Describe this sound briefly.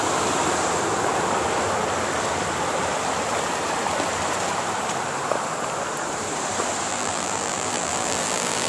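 Shallow river rushing over small cascades and rock ledges.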